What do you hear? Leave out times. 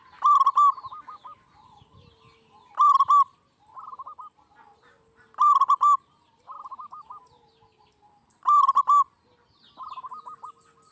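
Zebra dove (perkutut) cooing.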